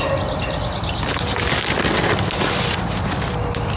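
Metal tongs clicking against a kettle grill's grate as mesquite wood chips are dropped onto the charcoal: a short rustle with a cluster of light clicks around the middle, and one more click near the end.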